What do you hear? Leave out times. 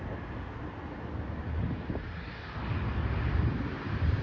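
Two Boeing 737 airliners flying low overhead one after another on final approach with landing gear down.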